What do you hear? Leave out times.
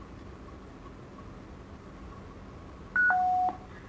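Barrett 4050 HF transceiver sitting quietly between transmissions with a faint steady background hum.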